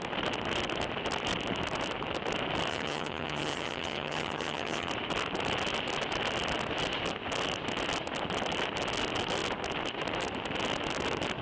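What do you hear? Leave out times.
Steady loud rush of wind over a microphone held out of the window of a moving passenger train, with the train's running noise on the track beneath.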